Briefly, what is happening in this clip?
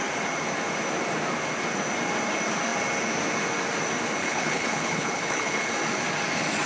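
Twin-screw snack extruder line running steadily.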